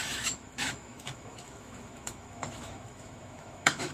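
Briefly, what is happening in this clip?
A metal spatula stirring, scraping and clinking against an aluminium pan of catfish simmering in coconut milk, with several sharp knocks.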